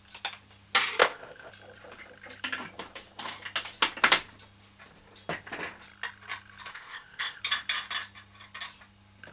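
Scattered clinks, taps and knocks of small metal parts and tools being handled on a toy steam engine, loudest about half a second in and again around the middle, over a steady low hum.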